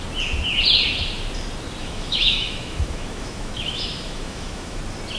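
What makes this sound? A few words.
songbird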